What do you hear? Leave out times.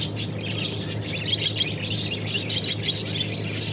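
A flock of budgerigars chattering without a break: many birds warbling and chirping over each other.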